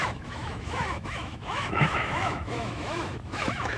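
Foam applicator pad scrubbed back and forth over a truck tire's rubber sidewall, spreading tire dressing: a soft, rasping rub repeated in quick strokes, a few a second.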